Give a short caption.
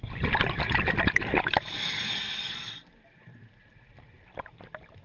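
Scuba diver breathing through a regulator underwater.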